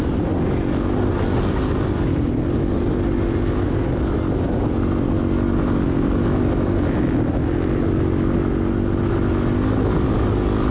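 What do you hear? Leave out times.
ATV engine running at a steady cruising throttle as the quad rides along a dirt trail, its pitch wavering slightly with the throttle.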